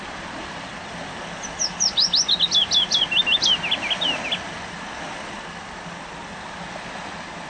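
A small songbird sings one phrase of about three seconds, starting about one and a half seconds in: some twenty quick, sharply down-slurred notes that step lower in pitch towards the end.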